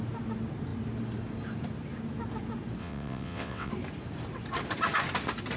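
Farmyard birds calling, with a brief loud call about five seconds in.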